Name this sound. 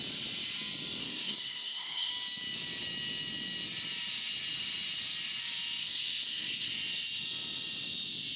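zip line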